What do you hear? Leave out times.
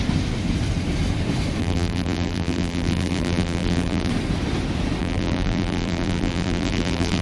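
Open hopper cars of a freight train rolling past: a steady, even sound of steel wheels on rail, strongest in the low range.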